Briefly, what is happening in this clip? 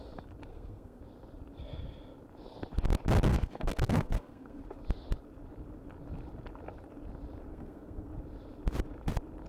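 Mountain bike being ridden over rough ground: steady rolling and drivetrain noise.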